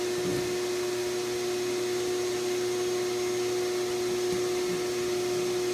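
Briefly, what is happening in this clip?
Portable Duct Wizard duct-cleaning machine running, a steady motor hum with a strong held tone, while its rotating brush works inside a floor duct. Several short knocks come through as the brush and hose strike the duct.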